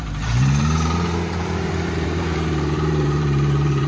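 Suzuki Samurai 4x4's engine revved hard about half a second in, then held at high revs under load as the vehicle claws up out of a muddy rut.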